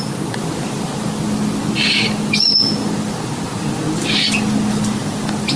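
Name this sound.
canary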